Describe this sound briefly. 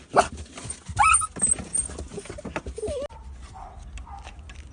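A young dog scuffling and rolling in straw bedding, with rustling and small knocks throughout.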